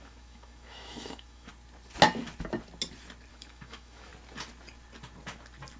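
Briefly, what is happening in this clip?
Mealtime eating sounds: a brief sip from a wooden soup bowl.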